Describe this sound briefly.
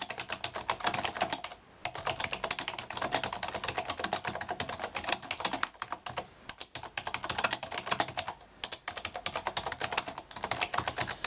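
Computer keyboard being typed on fast: a dense, continuous stream of key clicks broken by a few short pauses.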